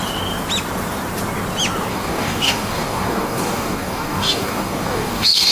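Short high chirps that rise and fall in pitch, repeating about once or twice a second over a steady background hiss, with a louder cluster of overlapping chirps near the end.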